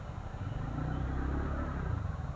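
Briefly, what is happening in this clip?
TVS NTorq 125 scooter's single-cylinder engine running as it rolls slowly through stop-and-go traffic.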